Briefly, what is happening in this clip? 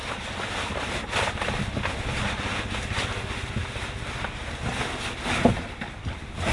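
Wind buffeting the microphone.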